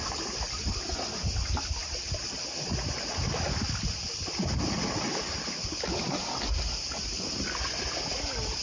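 Water lapping and sloshing against a boat's hull in small, irregular splashes.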